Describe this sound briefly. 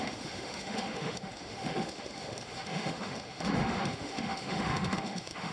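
Road racing bicycles ridden in a pack: wind rushing over the microphone and tyre noise, with the rapid mechanical ticking of bicycle drivetrains and freewheels.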